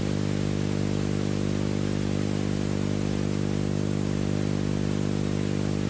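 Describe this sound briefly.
Steady electrical hum with a stack of unchanging overtones, over an even hiss, at a constant level. No other sound.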